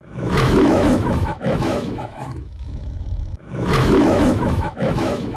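Lion roaring twice, the MGM studio-logo roar: two long, rough roars of about two seconds each, with a short pause between them.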